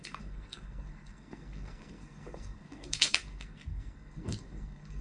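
Cooked blue crab shell being cracked and picked apart by gloved hands: scattered small clicks and cracks, with a louder cluster of sharp cracks about three seconds in, mixed with soft chewing.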